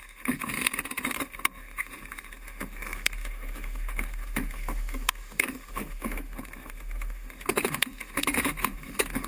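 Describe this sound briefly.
Water rushing and splashing along the hull of a Niagara 26 sailboat heeled over and sailing fast through choppy water, with wind rumbling on the microphone.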